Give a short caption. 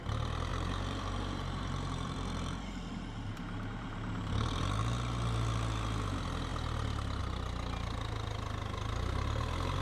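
Kubota tractor's diesel engine running under load as it tills wet paddy mud, its pitch rising and falling.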